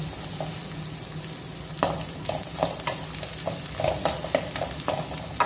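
Garlic, onion and ginger sizzling in hot oil in a metal pan, being softened, while a spatula stirs them with short scrapes and clacks against the pan, coming thick and fast from about two seconds in.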